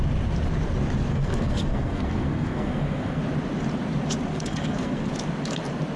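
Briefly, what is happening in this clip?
Steady rushing outdoor noise of wind on the microphone over tailwater below a dam.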